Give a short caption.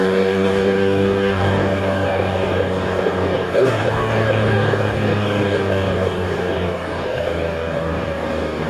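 Yamaha Tracer 900's three-cylinder engine heard from the rider's seat.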